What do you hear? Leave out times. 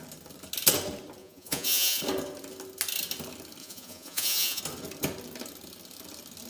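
A SRAM Eagle 12-speed drivetrain turned by hand in a work stand: the chain runs over the cassette and rear derailleur pulleys with irregular clicks, and the rear freehub's pawls ratchet.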